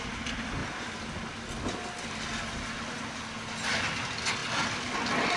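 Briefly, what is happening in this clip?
Building demolition: debris being crushed and broken, with repeated crunching and cracking.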